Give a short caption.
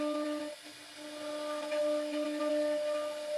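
CNC router spindle running with a steady high whine while its bit carves a floral relief into a wooden strip, the sound swelling and dipping as the bit cuts.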